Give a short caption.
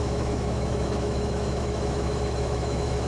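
Diesel railcar engine idling steadily while the train stands at a platform.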